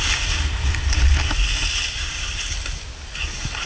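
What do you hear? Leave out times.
Wind rushing over a pole-mounted camera's microphone on a fast ski descent, a steady low rumble, with the hiss of skis cutting through soft snow swelling and fading with the turns.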